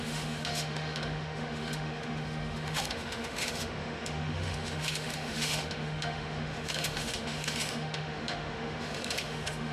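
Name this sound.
control cable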